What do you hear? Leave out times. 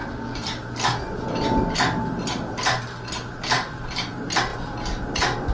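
Hand-pumped hydraulic engine hoist being jacked up by its lever, raising a load of rocks on a chain.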